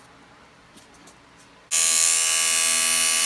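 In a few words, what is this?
hair trimmer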